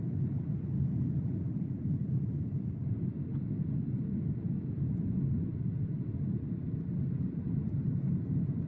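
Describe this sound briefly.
Steady low rumble of a Boeing 737-800's engines and rushing air, heard inside the passenger cabin, with faint steady high tones.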